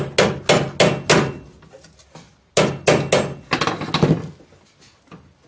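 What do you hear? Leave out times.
Hammer striking metal on a car's rear suspension during control arm installation.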